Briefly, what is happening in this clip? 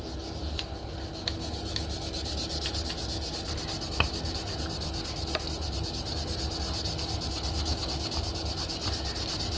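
Gloved hand rubbing polishing paste back and forth over a plastic revolver grip panel.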